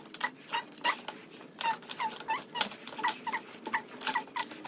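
Cooked river snails being sucked out of their shells: a quick, uneven run of short wet slurps and squeaky sucks, several a second.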